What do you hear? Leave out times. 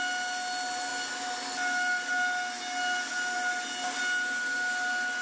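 CNC router spindle running with a steady high-pitched whine while its bit carves grooves into a wooden board, with the hiss of the wood being cut.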